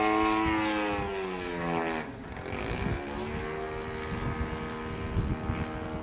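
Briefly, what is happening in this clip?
Radio-controlled model Yak's engine and propeller in flight.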